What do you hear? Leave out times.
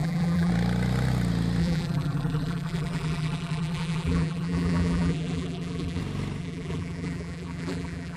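Porsche 996 911 Turbo's twin-turbo flat-six with an AWE Tuning exhaust idling steadily.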